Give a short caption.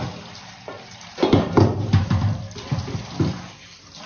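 Kitchen tap running into a steel sink while a metal kadai and its lid are scrubbed and rinsed under it, the metal now and then knocking against the sink.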